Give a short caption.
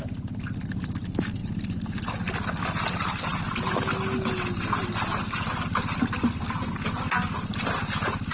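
Water sloshing and splashing as hands work fish out of a net in shallow water, with small irregular splashes and plastic-bowl knocks over a steady low hum.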